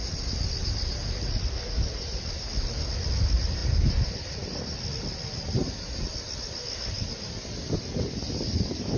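Insects trilling steadily in high, even pulses, with gusts of wind rumbling on the microphone that are strongest around three to four seconds in.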